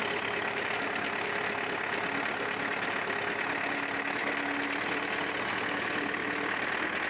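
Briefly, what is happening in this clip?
Ursus tractor's diesel engine running steadily as the tractor drives along, heard from the driver's seat.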